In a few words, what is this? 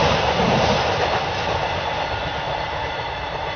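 freight train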